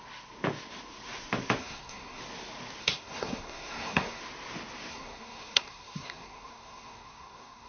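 A person getting down onto the floor and settling in under a blanket beside someone: a run of bumps, shuffles and rustles of clothing and bedding, several sharp knocks among them, over a faint steady hum.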